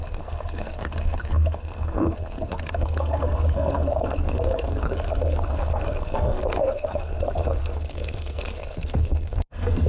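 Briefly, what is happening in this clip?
Underwater water noise as a diver swims over a reef: a steady low rumble of moving water with scattered knocks and clicks.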